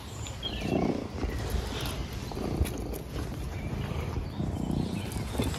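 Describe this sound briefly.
Puppies play-fighting with a young dog: low growling grumbles in short bouts.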